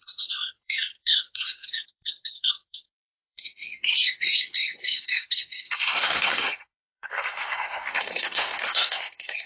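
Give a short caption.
Rodents squeaking.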